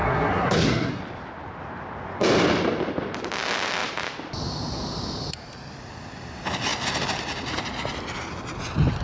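Brothers Pyrotechnics American Chief consumer mortar ball shell: a sharp crack about half a second in, then a loud bang that fades over a couple of seconds. A brief hiss follows, and a dense run of crackling comes near the end.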